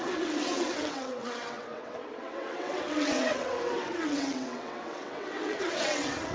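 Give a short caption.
Car engines revving again and again in overlapping swoops, their pitch rising and falling.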